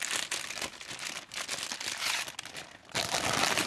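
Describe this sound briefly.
Thin clear plastic envelope crinkling and rustling as a folded fabric purse organizer is pulled out of it.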